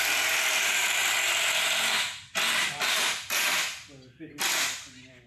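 Handheld power drill running steadily for about two seconds, then four short bursts of the trigger, as when driving screws into timber.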